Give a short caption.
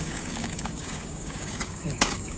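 Insects chirring in a steady high-pitched drone.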